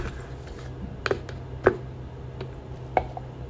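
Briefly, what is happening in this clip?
Light plastic clicks and taps as a plastic powder canister and its lid are handled and opened, about half a dozen scattered clicks over a steady low hum.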